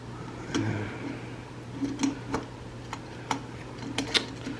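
Scattered small clicks and taps of plastic and metal parts as the carburetor and a clear fuel line are fitted on a chainsaw, irregular and about a dozen in all, over a faint steady hum.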